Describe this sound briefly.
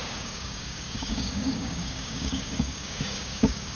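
Insects chirping.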